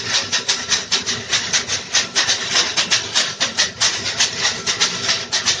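Pair of leafy bath whisks (veniki) swished and patted over a person's back: a quick rustling beat of about five strokes a second.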